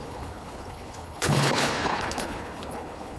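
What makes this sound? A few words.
revolver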